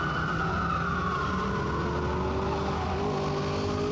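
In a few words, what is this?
fire truck siren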